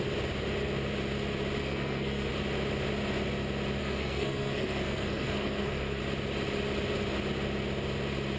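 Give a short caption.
Light aircraft's piston engine and propeller running steadily in level flight, a constant drone heard from inside the cockpit.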